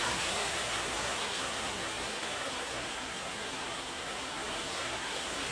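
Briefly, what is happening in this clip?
Steady, loud rushing noise of an RC turbine jet's engine and airflow, heard from a camera mounted on the model in flight.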